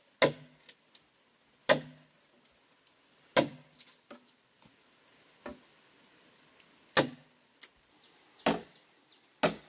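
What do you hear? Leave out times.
Machete blade chopping into a green bamboo pole.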